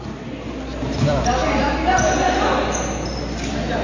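Basketball bouncing on a hard court during a game, with a few short high squeaks in the second half and players' voices.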